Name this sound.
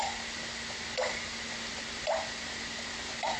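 parrot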